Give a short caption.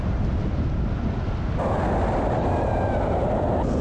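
Rushing airflow over a hang glider in flight, heard as loud wind noise on the microphone.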